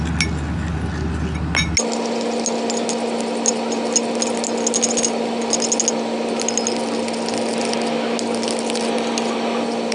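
A metal spoon stirring besan and tamarind juice into a paste in a glass bowl, clinking and scraping against the glass in irregular light ticks. A steady low hum starts suddenly about one and a half seconds in and continues underneath.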